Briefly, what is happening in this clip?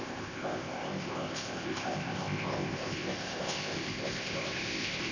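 Long-distance passenger train, a diesel locomotive hauling stainless-steel coaches, pulling slowly into the platform.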